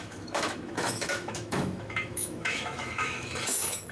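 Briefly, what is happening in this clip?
Irregular metallic clinks, clatters and knocks of hand tools and parts, as an exhaust pipe is worked into place on a motorcycle engine.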